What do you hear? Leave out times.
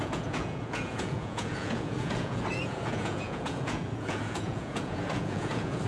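Double-stack intermodal freight cars rolling past, their steel wheels clattering over and over across the joints of older jointed rail.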